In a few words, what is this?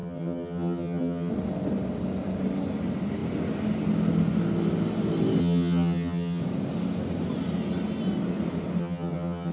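car traffic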